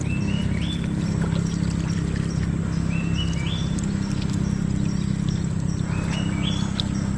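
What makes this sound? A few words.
boat engine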